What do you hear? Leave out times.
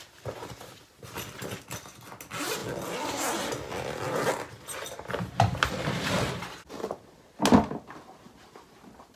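Someone rummaging through stored belongings: bags and fabric rustling, straps and items clicking and knocking.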